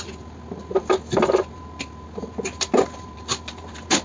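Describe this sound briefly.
Metal electric-motor parts such as stators, rotors and housings clinking and knocking as they are handled on the bench.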